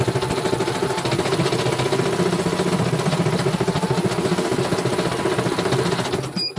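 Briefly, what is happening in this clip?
CNY portable computerised embroidery machine stitching at speed, a steady rapid needle-and-hoop rattle.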